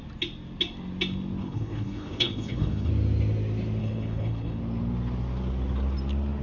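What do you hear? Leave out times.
Car engine pulling away.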